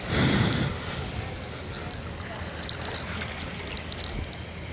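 Wind buffeting a phone's microphone: a steady low rumble, with one strong gust about half a second in.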